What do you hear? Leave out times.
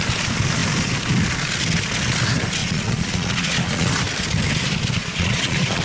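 Skis and a loaded pulk sled sliding and scraping over packed snow, with wind rumbling on the microphone.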